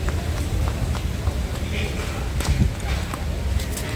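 Tennis rally on an outdoor hard court: several sharp pops of racket strokes and ball bounces, spaced irregularly, with players' running footsteps, over a steady low rumble.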